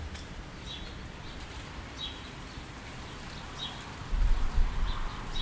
Hakanoa St, Grey Lynn, Auckland
backyard, birds, sirens, wind.
Grey Lynn, Auckland, New Zealand